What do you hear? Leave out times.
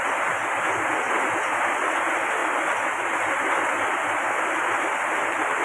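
Heavy rain falling steadily, an even hiss that holds at one level throughout.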